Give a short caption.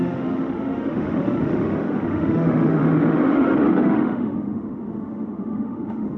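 A car driving along a street.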